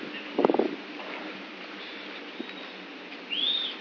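Empty freight hopper wagons rolling slowly along the rails with a steady low running noise. There is a brief clatter about half a second in, and a short high squeal that rises and falls near the end.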